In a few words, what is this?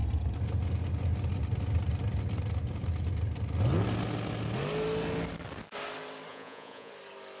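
dragster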